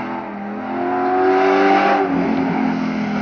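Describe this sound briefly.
Race car engine approaching on the track and growing steadily louder.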